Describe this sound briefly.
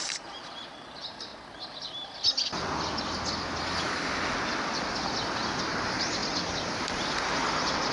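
Water splashing as a cormorant thrashes and dives while struggling with a large fish, in short sharp splashes.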